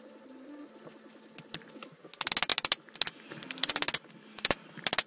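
Bursts of rapid, light clicking and rattling from small metal spacers and the tool being worked onto the shaft end of a VW Mk1 blower motor, starting about two seconds in.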